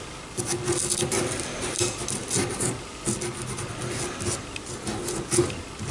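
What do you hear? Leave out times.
A small round abrasive stone worked by hand around the inside edge of a 1911 .45 barrel's chamber mouth, scraping the steel in short, irregular strokes with a few sharper clicks, chamfering off an edge that was left sharp.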